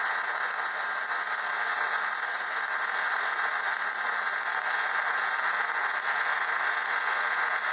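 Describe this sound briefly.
Electric arc welding: the arc burns without a break, laying one continuous weld bead on steel, an even steady hiss.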